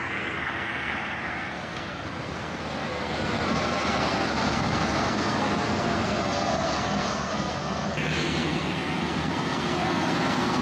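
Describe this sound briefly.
Highway traffic: heavy trucks and motorcycles driving past, the engine and road noise swelling and fading as each one goes by. There are a few sudden breaks in the sound.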